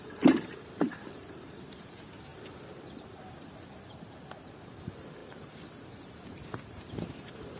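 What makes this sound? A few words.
water splashing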